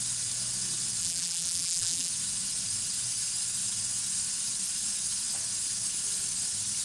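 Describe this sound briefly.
Light clicks and taps of small plastic and metal phone parts being handled and pried, over a faint steady tone.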